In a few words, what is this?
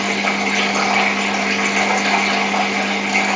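washing machine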